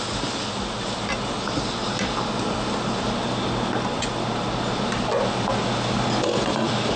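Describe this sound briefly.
Chicken, tomatoes and bell peppers sizzling in a frying pan as a wooden spatula stirs them, with scattered taps and scrapes of the spatula on the pan.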